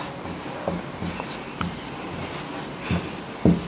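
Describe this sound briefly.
Marker pen writing on a whiteboard: short strokes and light taps of the pen tip, with a few louder taps late on.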